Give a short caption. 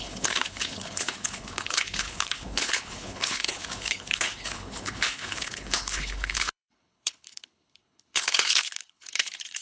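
Crunchy slime squeezed and pressed by hand, crackling and popping.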